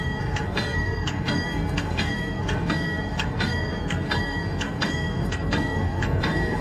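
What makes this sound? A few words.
locomotive bell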